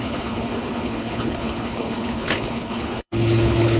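Room air conditioner running with a steady hum. About three seconds in the sound drops out for a moment, then the hum comes back louder and deeper.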